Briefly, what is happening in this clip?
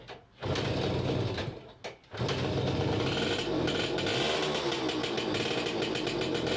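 Jawa 20 moped's small single-cylinder two-stroke engine being started: it fires in a few short bursts that die away.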